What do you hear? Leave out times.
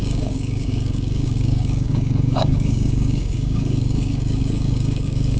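IZh Jupiter 5 twin-cylinder two-stroke motorcycle engine running under way on a ride, its note rising and falling a little with the throttle.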